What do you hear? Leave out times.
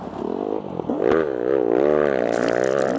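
Off-road dirt bike engine in a harescramble, revving up and falling back over and over as the throttle is opened and closed through the gears, with a few sharp knocks and scrapes along the way.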